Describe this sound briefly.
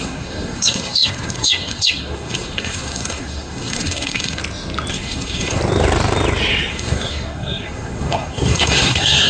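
House sparrows chirping in two quick runs of rapid, repeated chirps.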